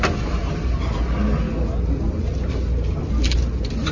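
Steady low rumble of a car ferry's engines running underway, with serving tongs clicking against a buffet dish twice, once just after the start and once near the end.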